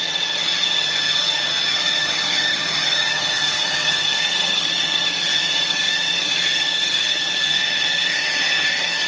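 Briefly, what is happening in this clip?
Makita electric rotary polisher running at a steady speed, its foam polishing pad buffing a solid surface countertop to a gloss finish. The motor gives a constant whine with several steady tones.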